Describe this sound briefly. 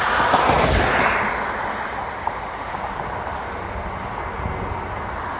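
Traffic noise on a multi-lane city boulevard: steady road and tyre noise.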